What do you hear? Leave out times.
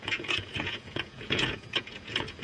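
Underwater, crabs' legs and claws clicking and scraping on the wire mesh of a crab trap and on the camera housing.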